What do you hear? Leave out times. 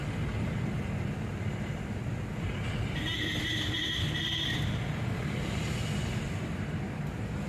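Steady low rumble of a car driving along a road.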